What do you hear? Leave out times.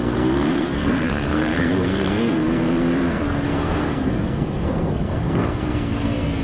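Motocross bike engine heard from the rider's onboard camera, revving up and falling back again and again as the rider accelerates and shifts around the track.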